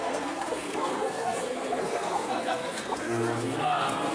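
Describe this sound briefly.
Audience chatter: many people talking at once, no single voice standing out.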